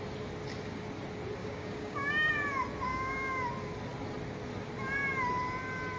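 Domestic cats yowling at each other in a face-off: three drawn-out, wavering calls, a short one at the start, then longer ones about two and five seconds in.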